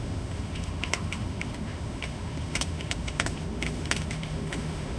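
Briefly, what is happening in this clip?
Two prairie dogs nibbling dry, uncooked ramen noodles.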